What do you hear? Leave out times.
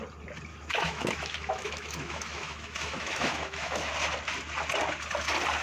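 Water sloshing and splashing as tilapia are handled at the pond edge, with scattered knocks and clatter.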